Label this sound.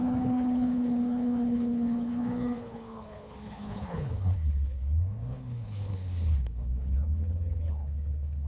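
car engine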